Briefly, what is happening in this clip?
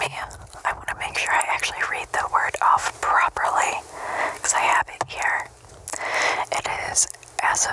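A woman whispering close into a microphone, deliberately unintelligible: a steady run of breathy, hissing syllables with no clear words and only brief pauses.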